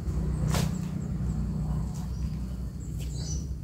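A sickle slicing through a stem or branch: one sharp swish-cut about a second in. Near the end, brief high bird chirps, over a steady low hum.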